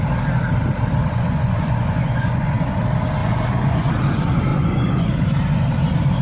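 Fire engine's motor running steadily at close range while pumping water to its roof-mounted water cannon, a continuous low drone with a hiss above it.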